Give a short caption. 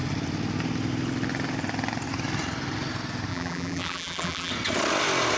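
Several trail motorcycles riding slowly past one after another, engines running at low revs.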